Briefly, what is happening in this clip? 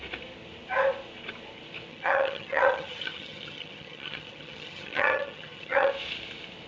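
A dog barking in a kennel, repeated short barks in quick runs of two to four.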